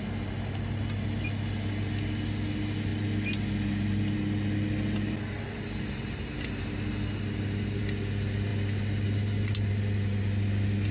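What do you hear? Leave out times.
A steady, loud, low machine hum from a running motor or engine, even throughout. Over it come a few sharp clicks from a caulking gun as it squeezes out lap sealant.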